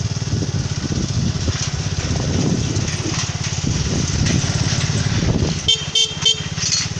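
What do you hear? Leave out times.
Motorcycle engine running steadily while riding two-up, with wind rushing over the microphone.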